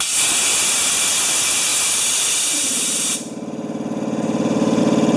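Compressed air hissing out of the twin-tank electric wheelbarrow air compressor for about three seconds, bleeding the tank pressure down. The hiss cuts off as the electric motor and pump cut in on the pressure switch, running with a fast, even pulsing that grows louder as the tanks start to charge.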